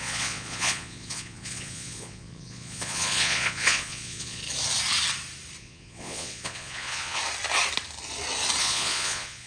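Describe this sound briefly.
Stiff broom sweeping a wet concrete floor in irregular scratchy strokes.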